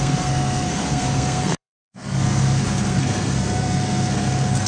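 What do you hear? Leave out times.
Four Winns 268 motor cruiser under way: its engine runs with a steady low drone and a steady whine above it, mixed with the rush of water and wind past the hull.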